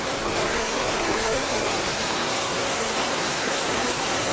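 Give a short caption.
A tall waterfall heard close from its base: a steady rush of falling water.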